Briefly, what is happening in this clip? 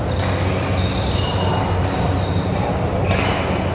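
Badminton rackets striking a shuttlecock.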